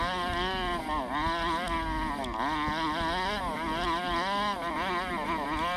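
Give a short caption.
Small 125cc four-stroke dirt bike engine revving up and down under constantly changing throttle while riding.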